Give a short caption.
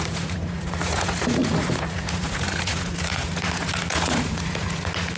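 Clear plastic wrapping crinkling and crackling as it is handled and pulled off a doll, with irregular sharp crackles throughout.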